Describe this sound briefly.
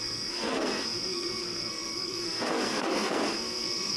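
Displaying male riflebird's wings swishing: a few single swishes.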